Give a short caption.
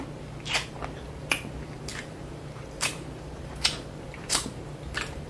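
Chewing a cola sour candy with the mouth closed.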